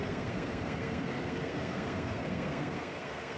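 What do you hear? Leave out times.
Wind on the microphone and churning propeller wash on an open ship's deck, over a steady ship engine drone.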